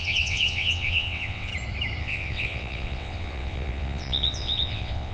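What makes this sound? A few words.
songbird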